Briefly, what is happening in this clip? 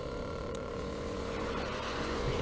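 A motor running steadily with an even hum and a low rumble underneath.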